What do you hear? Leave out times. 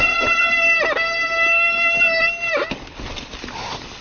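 Rear freehub of an Industry Nine wheel buzzing as the mountain bike coasts along a leaf-covered dirt trail, its pitch gliding up and down with speed.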